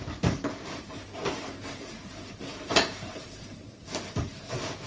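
A stroller seat unit's metal-and-plastic frame knocking against the floor as it is turned upright and set down, then a few more knocks and light rustling as its harness straps and buckle are handled. The sharpest knocks come right at the start and about three seconds in.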